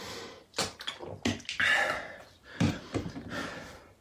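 A man drinking from a plastic sports bottle and breathing hard between swallows, winded from exercise, with a few sharp clicks as the bottle is handled.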